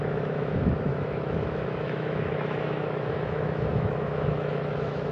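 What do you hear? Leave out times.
ACA P-50 electromechanical warning siren winding down after its alert signal: its wail slides slowly lower and gets gradually quieter, breaking up into a whirring rumble as the rotor coasts down.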